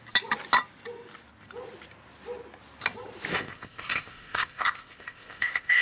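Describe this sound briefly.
Steel variable speed pulley and bearing cup from a lawn tractor clinking and knocking as they are handled and fitted together: an irregular string of sharp metal clinks, some ringing briefly.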